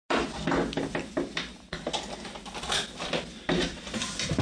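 Irregular clicks, taps and knocks as a USB-to-DMX converter and its cable are handled on a hard desktop and plugged into a plastic USB hub. The sharpest knocks come about three seconds in and just before the end.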